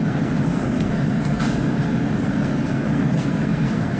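Steady low rumble of room background noise, like a running fan, with faint short clicks about one and a half and three and a half seconds in.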